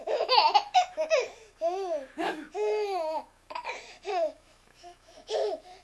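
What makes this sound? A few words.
baby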